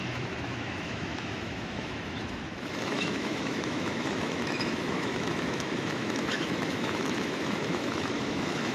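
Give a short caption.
Steady rain falling, with scattered small drips and taps over it.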